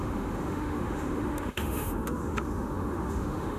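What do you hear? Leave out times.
Steady low outdoor rumble.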